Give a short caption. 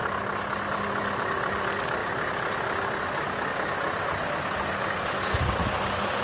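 Scania R560 hooklift truck's V8 diesel engine running steadily as the truck pulls away and drives off across gravel.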